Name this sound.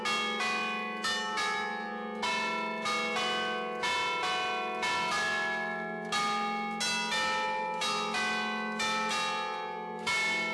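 church bell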